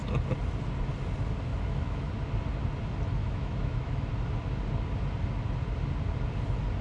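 Steady background noise inside a Tesla's cabin in traffic: a low rumble with a faint hiss.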